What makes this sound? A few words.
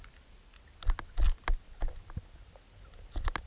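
underwater knocks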